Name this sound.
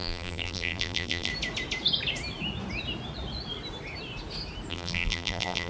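bird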